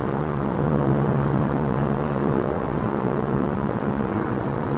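A lob wedge strikes a golf ball once near the end, a single sharp contact. The shot is hit fat, the club catching the ground behind the ball. Before it, a steady low background hum.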